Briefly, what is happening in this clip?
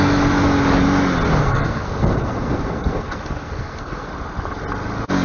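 Bajaj Pulsar RS200's single-cylinder engine heard from the rider's seat.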